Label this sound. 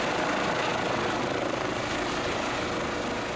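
helicopter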